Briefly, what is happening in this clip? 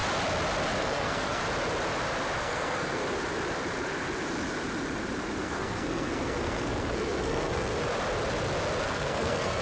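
RC model jet in flight heard from its onboard camera: a steady rush of airflow and engine noise, with the pitch drifting slowly up and down as the jet manoeuvres.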